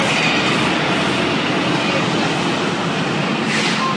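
Police cruisers and a black SUV driving past on a city street: a steady rush of engine and tyre noise, with a brief swish as a car goes by near the end.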